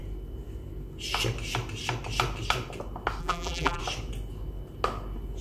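Thin wooden stick stirring a protein shake in a clear plastic cup, clicking and knocking against the cup's sides in quick, irregular taps from about one and a half seconds in until about five seconds in. A low steady hum runs underneath.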